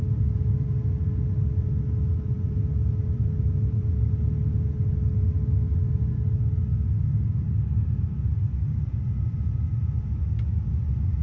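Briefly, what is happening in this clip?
Airbus A350 cabin noise in flight: a steady, loud rumble with a few faint steady tones over it.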